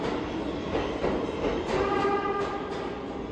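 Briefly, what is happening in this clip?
New R211 subway train approaching through the tunnel and running past the platform.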